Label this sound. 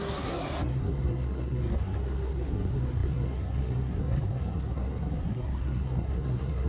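refrigerator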